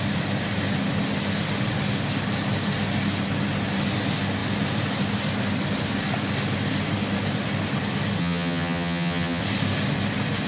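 Chilli-paste sauce sizzling steadily in a pan on an induction cooker, over a steady low hum. It is being cooked down until thick, with the oil rising to the surface.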